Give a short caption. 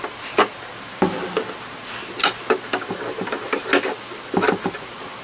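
Irregular sharp clicks and knocks of hard Playmobil plastic parts being handled and snapped into place as doors are fitted to a carry-case building.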